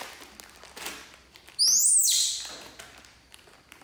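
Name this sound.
monkey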